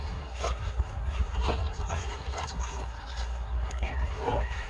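A brindle boxer dog making a few short, faint sounds about a second apart as he mouths a ball, over a steady low rumble.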